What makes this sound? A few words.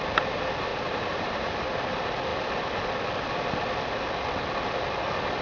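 hiss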